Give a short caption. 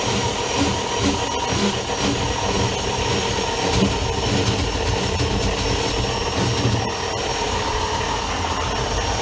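Handling clicks and knocks.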